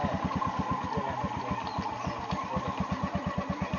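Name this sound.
motorcycle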